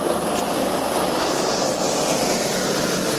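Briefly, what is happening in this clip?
Rescue helicopter lifting off and climbing away: a steady, loud rotor and turbine noise with a low rhythmic beat from the blades.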